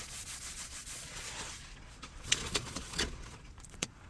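Close rustling and rubbing of items being handled. After about two seconds this gives way to several sharp clicks and taps.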